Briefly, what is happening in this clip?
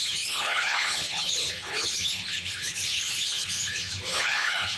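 Many small caged birds chirping and chattering at once in a dense, continuous chorus.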